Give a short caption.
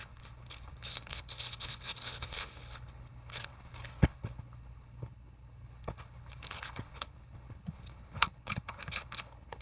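Clear plastic transfer sheets being peeled off hot-foiled cardstock.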